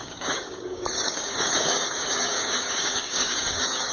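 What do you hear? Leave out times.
Thin plastic shopping bag crinkling and rustling close up as it is untied, pulled open and rummaged through by hand, with frequent brief pauses.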